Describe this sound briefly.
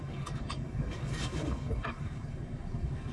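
Small clicks and taps from hands handling sticky honey-glazed pastries and almond flakes.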